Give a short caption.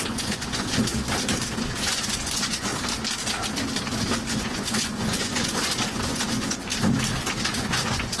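Heavy rain drumming on the roof and windows of a car, heard from inside the cabin as a dense, steady patter.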